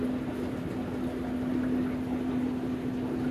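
Steady hum of aquarium equipment, pumps and filters running: one constant mid-pitched tone over an even rushing noise.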